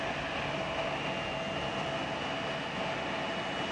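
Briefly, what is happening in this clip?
Boeing 777-300's twin Rolls-Royce Trent jet engines at take-off thrust, a loud steady roar as the airliner accelerates down the runway and climbs away.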